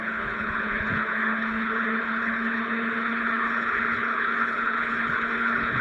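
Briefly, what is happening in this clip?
Positive-pressure ventilation fan running, a loud steady rush of air over a constant hum.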